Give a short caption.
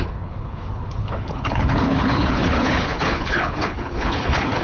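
Short high-pitched beeps from a handheld package scanner, five in all.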